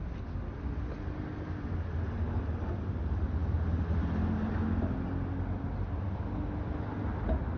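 Street traffic: a steady rumble of passing vehicles with engine hum, growing a little louder around the middle.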